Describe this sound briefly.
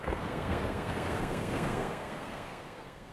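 Sea waves breaking on a sandy shore, the surf swelling and ebbing, with two louder washes.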